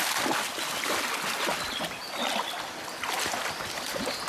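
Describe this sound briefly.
Poodles wading and running through shallow river water, splashing and sloshing.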